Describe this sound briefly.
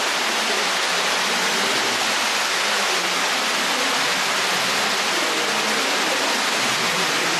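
Underground cave river rushing over rocks: a steady, loud rush of water.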